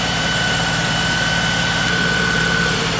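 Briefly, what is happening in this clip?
LS XR3135 compact tractor's diesel engine running steadily while the backhoe is worked, with a steady high whine above the engine note.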